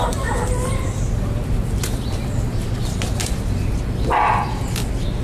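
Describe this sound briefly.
Background bird calls.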